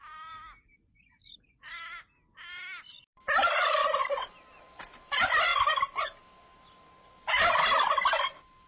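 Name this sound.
turkey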